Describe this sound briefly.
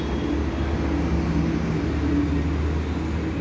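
A vehicle engine running steadily, a low hum with a few steady tones over background noise.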